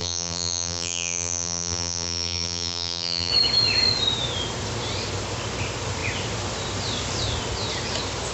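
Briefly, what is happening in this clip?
Birds chirping and whistling in the surrounding trees.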